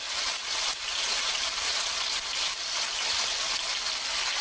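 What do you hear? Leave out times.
Marinated chicken thighs sizzling steadily as they fry in hot peanut oil in a wok, with a few light knocks as the pieces are placed and pressed with a wooden spatula.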